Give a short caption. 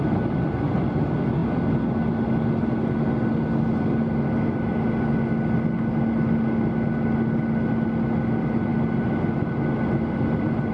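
Steady roar of a Boeing 737-800 in flight, heard inside the cabin beside the wing: CFM56-7B turbofan and airflow noise with a thin high whine.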